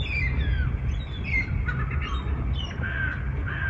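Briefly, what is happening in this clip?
A flock of gulls calling over one another in a squabble over food: a run of short, repeated calls, several falling in pitch, over a low steady rumble.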